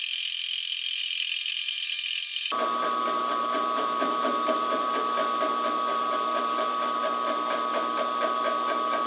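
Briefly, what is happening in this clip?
Round-column milling machine running a homemade fly cutter with a carbide insert across the face of a cast-iron Cummins 5.9 exhaust manifold, a steady machining sound with fixed tones.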